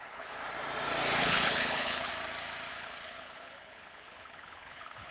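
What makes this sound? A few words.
auto-rickshaw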